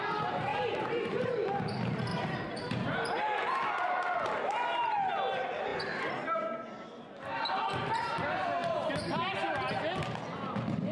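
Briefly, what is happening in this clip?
Basketball dribbled on a hardwood gym floor, under the talk and calls of players and onlookers in a large hall.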